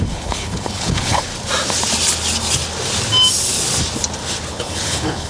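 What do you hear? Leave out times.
Inside the cabin of a Volkswagen Touareg with the 3.0 V6 TDI diesel, driving slowly over rough, muddy ground: a steady low engine drone with scattered knocks and rattles from the body and suspension.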